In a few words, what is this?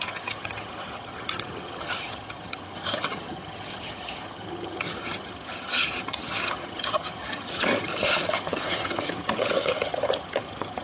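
movie camera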